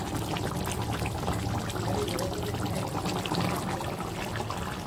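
Chicken curry gravy simmering in a kadai: steady bubbling with many small pops and sputters.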